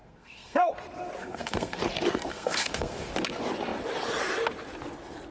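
Ice-hockey skate blades scraping and gliding on the ice, with scattered sharp clicks of stick and puck, as a skater comes in toward the net and pulls up; the scraping stops about four and a half seconds in. A short voice call sounds about a second in.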